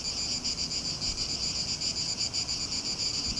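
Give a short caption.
Steady high-pitched chorus of insects.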